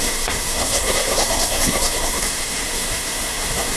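Pilot Custom 74 fountain pen with a medium nib writing on planner paper: faint, light scratching of the nib, with a couple of small ticks.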